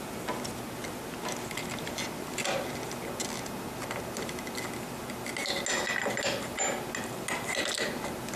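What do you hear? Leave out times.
Scattered small clicks and knocks of plastic and metal parts being handled: a Harley-Davidson handlebar switch housing being fitted and shifted into position around the front brake master cylinder.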